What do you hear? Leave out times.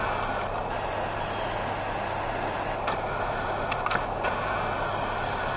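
Insects, crickets or the like, trilling in a steady high-pitched chorus that drops out and comes back a few times, with a few faint clicks and rustles.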